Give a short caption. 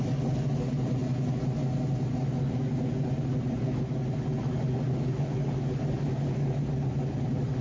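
Exhausts of mid-1960s Chevrolet Impalas idling steadily at an even pitch, with no revving.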